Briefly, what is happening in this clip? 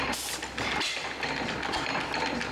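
5 HP Springfield hit-and-miss gas engine running: a steady clatter of its valve gear, sideshafts and governor.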